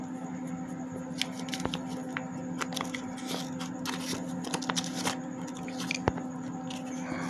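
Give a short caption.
A KitKat bar's red wrapper being torn open and its silver foil inner wrap crinkled and peeled back.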